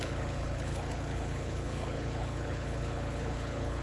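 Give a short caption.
Small gasoline engine of a Wolfe Ridge log splitter running steadily, running well.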